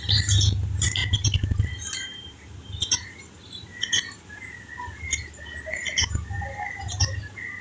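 Silicone spatula stirring a thin orange-juice mixture heating in a pan, with scattered light clicks and short squeaks as it scrapes and taps the pan.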